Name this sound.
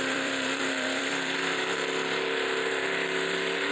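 tractor engine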